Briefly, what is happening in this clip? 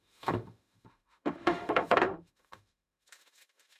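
Handling noise.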